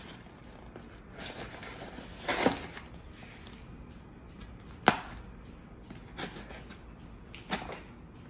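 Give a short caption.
A knife blade slicing and scraping through packing tape on a cardboard box, heard as a few scattered sharp scrapes and ticks.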